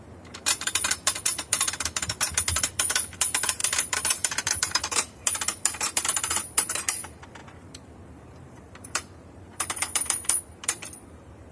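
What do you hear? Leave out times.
A wooden torsion ballista being spanned with a hand lever, its drawing mechanism giving rapid trains of sharp clicks like a ratchet and pawl.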